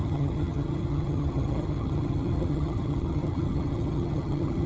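Boeing 757-300's engines running at taxi power, heard inside the cabin as a steady hum over a low rumble. A single low thump comes about half a second in.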